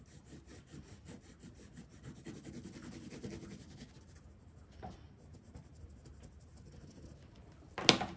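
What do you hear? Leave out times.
Pencil scratching and rubbing on paper in many short strokes as a drawing is shaded, faint throughout.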